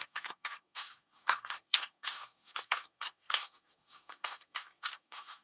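A tarot deck being shuffled by hand: a quick, uneven run of short papery swishes and snaps, about three to four a second.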